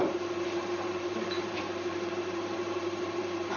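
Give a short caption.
Milling machine spindle running with a steady hum as the cutter machines a tooth slot into a metal nut on a rotary table.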